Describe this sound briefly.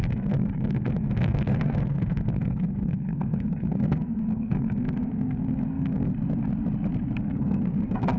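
Fat-bike ride down a packed-snow road: wind buffeting the handlebar camera's microphone over the tyres rolling on snow, a loud steady low rumble. A few sharp knocks from bumps.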